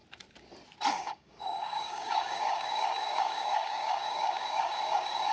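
Cordless DeWalt grease gun's electric motor whirring steadily as it pumps grease into the front caster wheel's grease fitting, with a thin high whine on top. It gives a short burst about a second in, then runs continuously from about one and a half seconds in.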